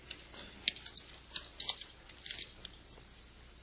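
Clay poker chips clicking against each other as a player fingers his chip stack: a run of light, irregular clicks over a low room hum.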